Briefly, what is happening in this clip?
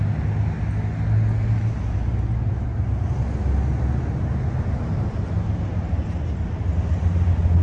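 Passing road traffic.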